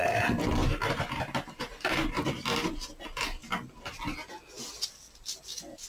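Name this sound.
wire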